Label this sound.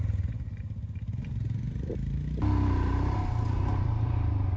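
motorcycle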